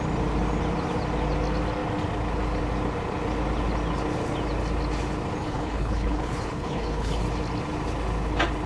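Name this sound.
vehicle engine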